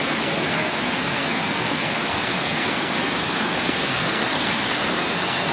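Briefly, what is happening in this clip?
Waterfall pouring over a rock face: a steady rush of falling water.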